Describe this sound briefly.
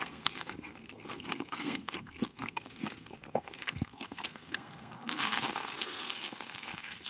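Close-miked crunching and chewing of BHC cheese balls, deep-fried balls with a crisp glutinous-rice shell and a cheese filling.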